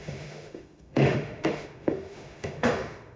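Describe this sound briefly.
Wooden spoon stirring thick carrot cake batter in a mixing bowl, knocking against the bowl in an uneven run of thunks.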